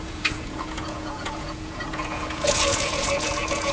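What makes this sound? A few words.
handling parts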